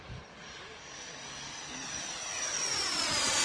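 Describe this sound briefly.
Ultraflash model jet making three fast low passes. Each pass is a rush of jet noise that swells and fades as the model goes by; the third is the longest, with a high whine that drops in pitch as it passes.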